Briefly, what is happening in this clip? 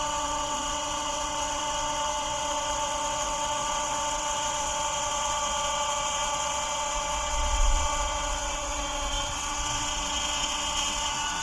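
Bosch router on a homebuilt CNC machine running a cheap quarter-inch bit through pine, cutting a slot 1/8 inch deep at a 500 mm/min feed.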